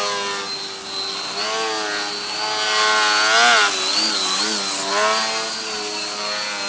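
Motor and propeller of a radio-control Edge 540T aerobatic plane flying low and hovering nose-up, its pitch rising and falling with throttle changes. It is loudest a little under three and a half seconds in, with a second surge about five seconds in.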